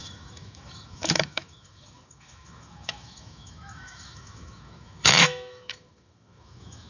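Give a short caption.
Silenced PCP air rifle (Mauser OD28 with a Siliwangi OD32 silencer) firing.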